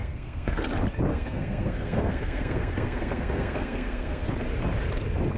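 Mountain bike riding fast down a dirt singletrack: wind buffeting the camera microphone over a steady low rumble, with frequent small clatters from the bike as it rolls over the rough trail.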